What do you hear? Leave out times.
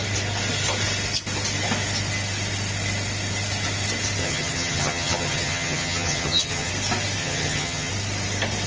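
Automated switch-part assembly machine running: a steady low hum under a haze of hiss, with scattered small clicks and clacks from its pneumatic cylinders and parts.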